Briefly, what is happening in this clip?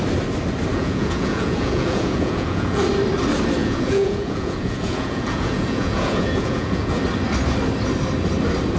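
Manifest freight train rolling past at close range, its steel wheels clacking and rumbling over the track in a steady, loud stream.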